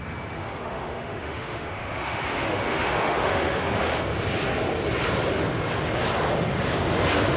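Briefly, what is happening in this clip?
Jet airliner taking off.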